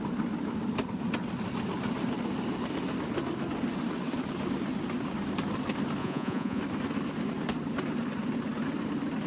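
Bamboo train (norry) running along the track: its small engine runs steadily, with sharp clicks every second or two from the wheels on the rails.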